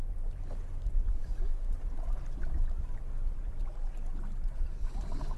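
Steady low rumble aboard a small fishing boat at sea, from wind and water around the hull while it drifts.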